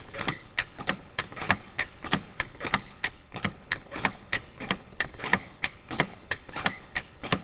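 Trewhella monkey grubber hand winch being worked by its lever: its ratchet clicks evenly, about three clicks a second, as the handle is pumped back and forth to take up the pull.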